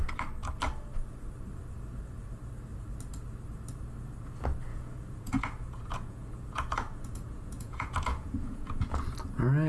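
Typing on a computer keyboard: a quick run of keystrokes in the first second, then scattered single keystrokes and short runs.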